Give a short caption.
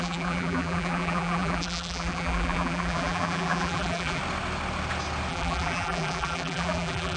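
Fire engine's engine running steadily nearby, a constant low hum and throb with no change in pace.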